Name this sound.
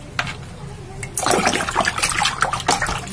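running water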